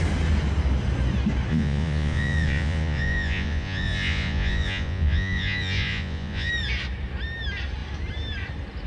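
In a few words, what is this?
bird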